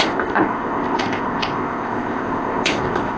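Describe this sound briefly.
Sharp, irregular metallic clicks from a click-type torque wrench and its socket and extension as valve cover bolts are tightened to 12 Nm, each click-off marking the set torque reached.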